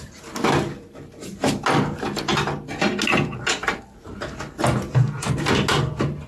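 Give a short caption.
Wiring being handled inside an opened microwave oven: clicks, rattles and rustles as plastic connectors and wires are worked off a door interlock switch, for most of the time.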